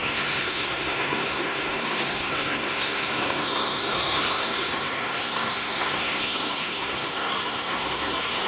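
Mi-8 helicopter's turbine running with a loud, steady high-pitched hiss while the main rotor is still stopped, before take-off.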